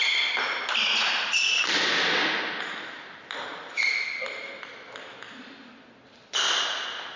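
Table tennis ball clicking off bats and table in a fast rally, with echoing tails, ending in a much louder, heavier hit about one and a half seconds in. A few scattered lighter ball clicks follow, then one more sharp click near the end.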